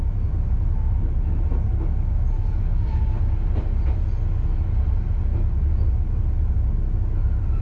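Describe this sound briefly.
Diesel railcar running slowly with a steady low engine rumble.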